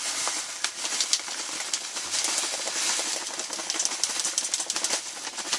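Cactus and succulent potting soil pouring out of a plastic bag into a plastic pot: a steady granular rustle with many small ticks, together with the crinkling bag, stopping suddenly near the end.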